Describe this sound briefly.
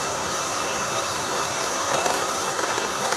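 Small electric motor of a homemade miniature flour mill running steadily, with grain rustling as it is scooped.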